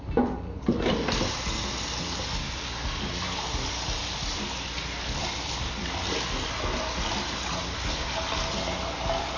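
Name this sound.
water faucet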